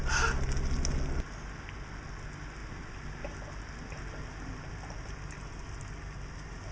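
Sugar syrup for hard toffee boiling in a small saucepan, a steady bubbling hiss; it drops slightly in level about a second in.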